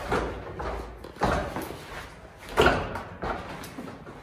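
A few knocks and bangs, the loudest about three seconds in, from a folding treadmill being handled and moved indoors.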